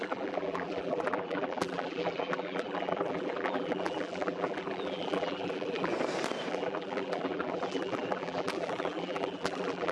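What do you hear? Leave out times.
Dense, unbroken crackling and banging of many distant fireworks and firecrackers.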